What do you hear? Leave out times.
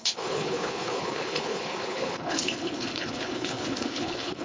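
Dried red chilies sizzling in hot oil in a nonstick frying pan as they are turned with a silicone spatula.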